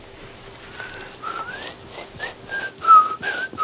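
A person whistling a short run of about eight notes, some sliding upward, starting about a second in.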